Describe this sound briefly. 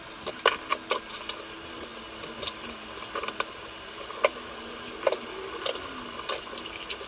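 A stainless steel stockpot of cucumber broth at a rolling boil: steady bubbling with frequent sharp pops and splashes.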